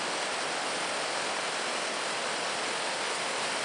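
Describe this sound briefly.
Swollen floodwater rushing and churning through a washed-out breach in a dirt road embankment: a loud, steady rush of white water.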